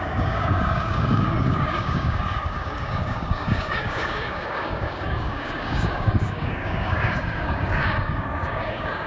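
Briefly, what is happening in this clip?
Turbine jet engine of a giant-scale radio-controlled F-15 Eagle model jet in flight: a jet rush with a high whine on top.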